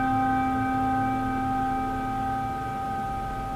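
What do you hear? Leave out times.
A struck bell-like metal instrument ringing out: one low tone with several higher overtones held steady and slowly fading.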